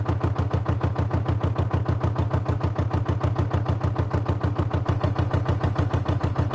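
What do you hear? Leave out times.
Canal narrowboat's diesel engine heard on board, running with a rapid, even beat.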